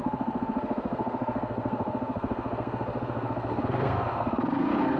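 Off-road motorcycle engine running at steady low revs with an even pulse, then revving up and down near the end as the throttle is opened.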